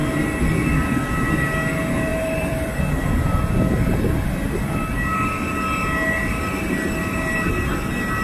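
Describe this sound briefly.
Jet airliner whine on the apron.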